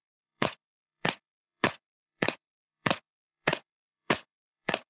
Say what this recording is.
Sound effects > Objects / House appliances
Tic-tac High Heels
High-heel footsteps recreated using two empty Tic Tac containers. The stepping pattern was carefully designed to mimic the natural rhythm of heels on a hard surface. The plastic adds a soft, rounded character to the sound, making it less sharp than real stilettos while still highly believable. If you'd like to support my work, you can get the full “High Heel Foley” pack on a pay-what-you-want basis (starting from just $1). Your support helps me continue creating both free and commercial sound libraries! 🔹 What’s included?
click, concrete, soft, plastic, tictac, foley, walking, rhythm, shoes, realistic, heels, recorded, highheel, dry, footsteps